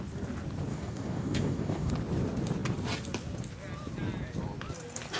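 Indistinct background voices from players and onlookers around a baseball field, with a few short pitched calls about four and five seconds in. Many scattered sharp clicks run through it.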